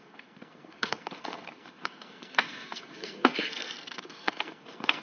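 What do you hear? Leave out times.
Inline skate wheels rolling and scraping on asphalt, with scattered sharp clacks of a hockey stick and goalie gear.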